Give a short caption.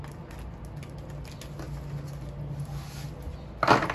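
Tarot cards being handled on a table.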